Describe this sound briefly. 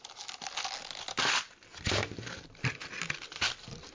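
Small plastic bag of metal mixing balls being handled and opened, crinkling unevenly with a few sharp clicks and taps among the rustle.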